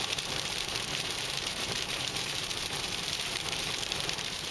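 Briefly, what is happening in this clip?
Heavy rain hitting a moving car's windshield and roof, with tyres on the wet road, heard from inside the car as a steady hiss.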